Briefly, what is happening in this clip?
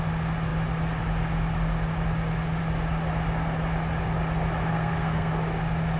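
Steady low hum with a constant droning tone, under a faint wash of distant city traffic heard through a window.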